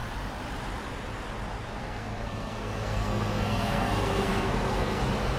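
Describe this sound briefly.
Road traffic on a city avenue: cars and other motor vehicles driving past.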